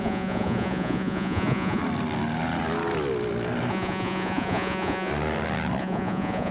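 Several 155cc-class trail motorcycles racing on a dirt track, their engines revving hard, the pitch rising and falling as the riders work the throttle through the corner.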